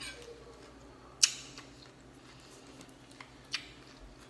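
Metal fork breaking into the baked top crust of a chicken pot pie and knocking the plate: a few sharp clicks, the loudest about one and a half seconds in and a smaller one about two seconds later.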